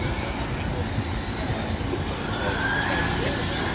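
Radio-controlled dirt oval race cars running laps, their motors whining and rising and falling in pitch as they pass, over a steady low rumble.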